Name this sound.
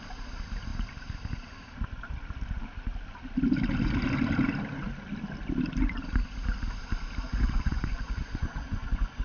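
scuba bubbles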